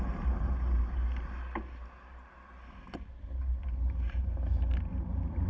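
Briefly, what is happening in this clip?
Wind and road rumble on a handlebar-mounted camera as a bicycle rides along a street among car traffic, with scattered sharp knocks and rattles from bumps in the road.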